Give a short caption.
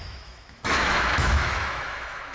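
Basketball thudding on a wooden gym floor, each hit echoing around the hall, a few separate hits in all.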